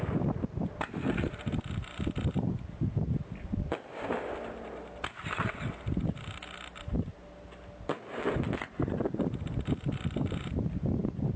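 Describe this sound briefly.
'Indescribable' consumer firework cake firing a long, unbroken run of shots: repeated launch thumps and bangs from aerial bursts, with crackling between them.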